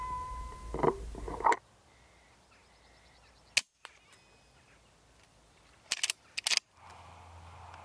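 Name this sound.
air rifle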